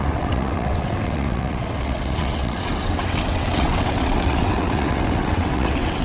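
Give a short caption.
Wind buffeting the microphone of a camera moving on a bicycle.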